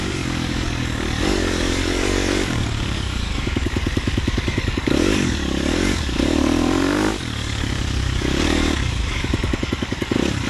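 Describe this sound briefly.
KTM 250 SXF dirt bike's single-cylinder four-stroke engine running under load as it is ridden off-road. Its pitch rises and falls with the throttle, and it drops off briefly a few times.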